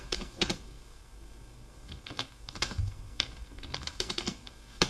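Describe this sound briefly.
Typing on a computer keyboard: irregular keystrokes in short clusters with pauses between them, over a steady low hum.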